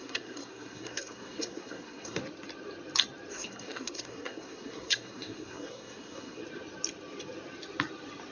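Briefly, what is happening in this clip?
Someone eating noodles close to the microphone: wet, squishy chewing with many sharp, irregular clicks, over a steady faint hum.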